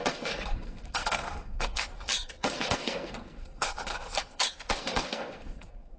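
Cobalt Kinetics TEAM AR-15 rifle fired semi-automatically in quick, irregular strings of shots a few tenths of a second apart, some shots louder than others.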